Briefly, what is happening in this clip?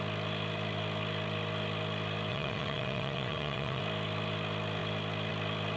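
Aquarium air pump humming steadily as it drives the air stone.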